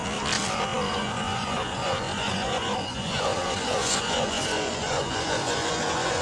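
Small electric motor and gearbox of an MN86KS 1/12-scale RC crawler whining as it drives over mud and stones, the pitch wavering with the throttle. A few sharp clicks, about a second and four seconds in.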